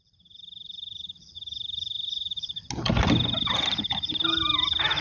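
Crickets chirping in a steady, pulsing high trill from about half a second in. About three seconds in comes a loud thump, followed by fainter creaking and scraping.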